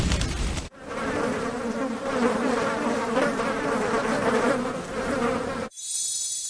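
Dense insect-like buzzing, as of a swarm of flies, with a steady low hum under it. It cuts in sharply about a second in and cuts off about six seconds in. It is framed by a short rushing noise before and a brief high hiss after.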